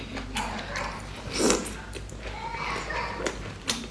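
Close-miked eating of saucy seafood: wet chewing, sucking and lip smacks with many short clicks. The loudest is a noisy wet burst about one and a half seconds in.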